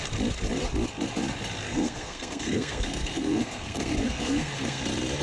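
Enduro motorcycle engine ridden hard, its revs rising and falling about every half second as the throttle is worked over logs and bumps, heard close up from on the bike.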